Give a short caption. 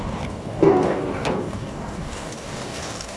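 A flock of young racing pigeons bursts out of their transport crates and takes off in a rush of flapping wings.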